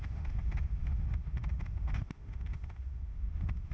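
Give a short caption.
Pickup truck driving off-road, heard from inside the cab.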